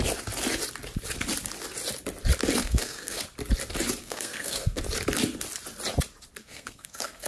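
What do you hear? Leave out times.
Thick slime with mixed-in bits being stretched, folded and squeezed by hand, giving a dense, irregular run of sticky crackles and pops.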